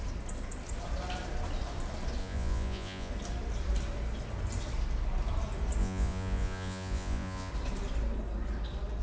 preparing food and repairing roof
Maribor, Slovenia